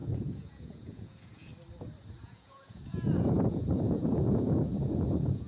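Wind buffeting the microphone in a rough, gusting rumble that eases off in the middle and comes back louder about two and a half seconds in, with a voice calling out as it returns.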